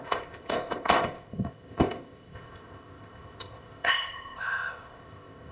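A wine glass and a whisky tumbler clinking together in a toast about three and a half seconds in, ringing briefly after the strike. Before it come a few sharp knocks and clatters.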